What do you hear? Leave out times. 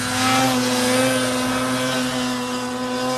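Snowmobile engines revving hard in two bursts, pitch swinging up and down as the riders work the throttle.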